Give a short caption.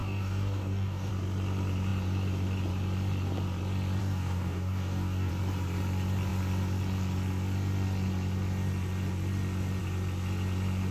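Small motor vehicle's engine running steadily, heard from on board while riding.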